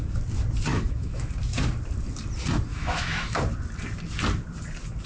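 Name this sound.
knocking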